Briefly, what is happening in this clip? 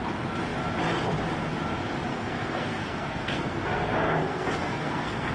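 Heavy construction machinery running steadily: a crawler-mounted rotary drilling rig's diesel engine and hydraulics.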